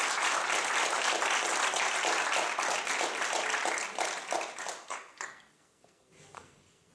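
Audience applauding; the applause dies away about five seconds in.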